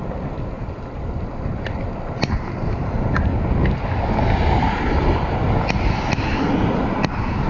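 Wind buffeting a handlebar-level action camera's microphone as a fixed-gear bicycle rolls along a street, with steady low tyre-and-road rumble. There is a scattering of sharp ticks and rattles.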